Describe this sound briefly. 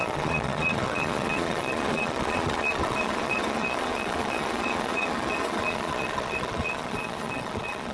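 UD Quon truck's diesel engine idling with a steady clatter, fading gradually as the listener moves away from the engine bay.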